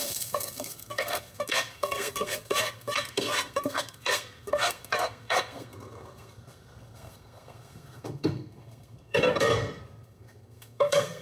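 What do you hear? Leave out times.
Potato chunks sizzling in oil in a pot, stirred with a wooden spoon that scrapes the pan.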